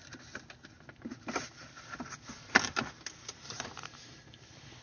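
Scattered plastic clicks and knocks from a pickup's centre console as its lid is handled and flipped open into a fold-out work surface. The loudest knock comes a little under three seconds in.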